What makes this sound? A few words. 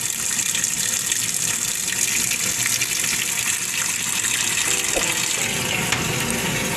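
washing machine filling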